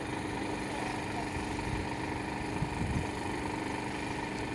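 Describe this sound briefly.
Car engine running at a steady idle, with short bits of faint voices.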